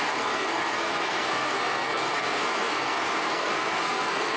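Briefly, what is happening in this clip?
Arizer Extreme Q 4.0 vaporizer's fan running on low speed, a steady airy hiss as it blows hot air through the herb and into the vapor bag.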